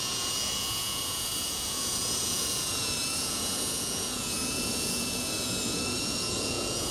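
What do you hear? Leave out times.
Double Horse 9116 RC helicopter flying.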